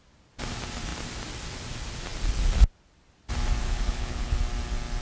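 Deep breathing close to the microphone, heard as loud hissing breath noise with a low rumble of air on the mic. One breath of about two seconds ends sharply, and after a short pause a second long breath follows.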